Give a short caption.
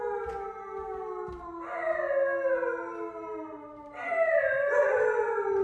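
Dogs, a husky among them, howling: long howls that slide down in pitch, one after another and overlapping.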